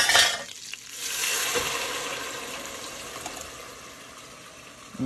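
A short clatter, then tomato sauce poured into a pot of hot oil and onions sizzling: the hiss swells about a second in and slowly dies away as the sauce cools the oil.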